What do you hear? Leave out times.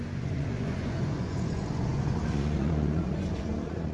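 Road traffic running past.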